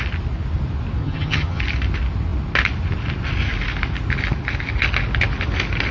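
Cat eating: faint, irregular chewing clicks, with one sharper click about two and a half seconds in.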